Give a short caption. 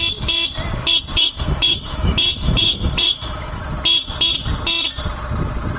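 Motorcycle riding along a road, its engine and wind rumbling on the microphone.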